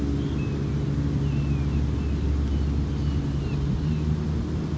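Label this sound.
golf club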